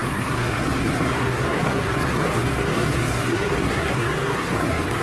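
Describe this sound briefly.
Hot water pouring from a kettle into a small metal cup, a steady splashing trickle, over a few faint crackles from the wood fire.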